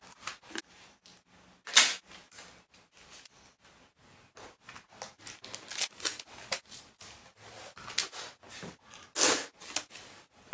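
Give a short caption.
Adhesive tape being pulled off its roll and pressed onto a pink foam wing: a run of short crackling clicks with several louder tape rips.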